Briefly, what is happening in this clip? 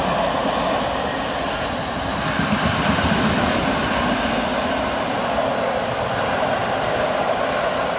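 Freight train of car-carrier wagons loaded with cars passing through on the rails: a steady rumble and rattle of wheels and wagons.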